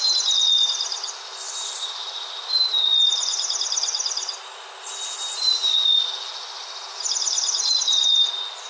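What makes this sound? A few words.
bird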